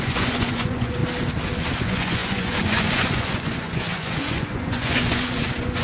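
Clear plastic packaging crinkling and rustling as it is handled and opened, in a continuous flickering rustle.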